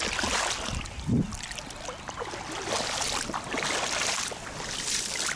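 Shallow lake water splashing and sloshing in uneven swishes as a person in sandals steps through it.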